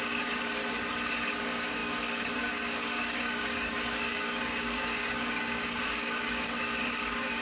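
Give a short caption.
Home-movie film projector running: a steady mechanical whir with a constant hum and no change in pitch or level.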